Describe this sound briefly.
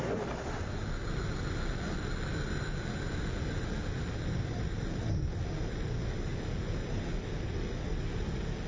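Steady rushing noise of a car driving through rain, heard from inside the cabin: wet tyres on the road and rain on the windshield.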